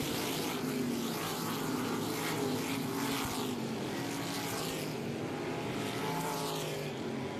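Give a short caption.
Engines of small winged sprint cars racing on a paved short-track oval, several engine notes rising and falling again and again as the cars accelerate down the straights and lift for the turns.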